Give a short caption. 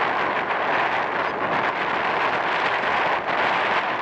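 Steady rushing noise of wind and surf at the seashore, with a faint steady high tone under it and no distinct bird calls.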